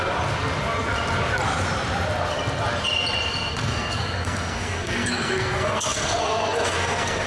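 A basketball bouncing on a hardwood gym floor, a few separate knocks, with short high sneaker squeaks and chatter echoing in a large hall.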